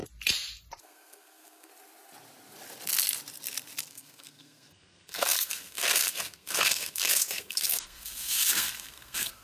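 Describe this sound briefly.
Slime squeezed and kneaded by hand, making dense crackling squishes.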